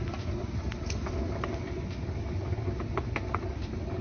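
Escalator running: a steady low rumble of the machinery and moving steps with a faint hum and a few light clicks.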